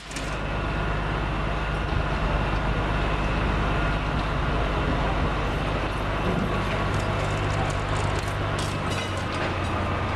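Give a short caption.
Steady low machinery hum and rushing noise from the SS Badger car ferry, a coal-fired steamship, held at its dock, with water churning beside the hull.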